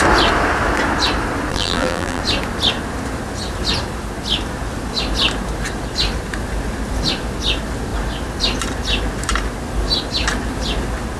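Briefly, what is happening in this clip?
A bird chirping steadily.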